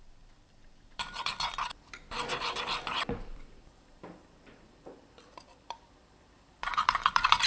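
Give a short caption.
Metal spoon scraping against a ceramic bowl while stirring melted chocolate, in three bursts of quick strokes with a few light clicks between them.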